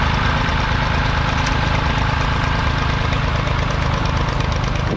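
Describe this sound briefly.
Massey Ferguson 148's 2.5-litre three-cylinder diesel engine running steadily at an even speed, a loud low throb that does not change in pitch.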